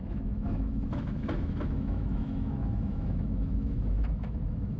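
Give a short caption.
LiuGong excavator's diesel engine and hydraulics running under work, heard from inside the closed cab as a steady low drone. Scattered short knocks and cracks come through it as the machine handles pine logs and brush.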